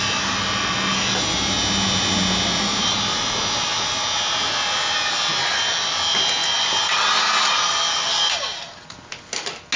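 Electric heat gun blowing steadily while heating vinyl wrap film to work out bubbles. About eight and a half seconds in it is switched off and winds down, followed by a few sharp knocks near the end.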